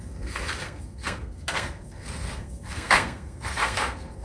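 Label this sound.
metal roof panel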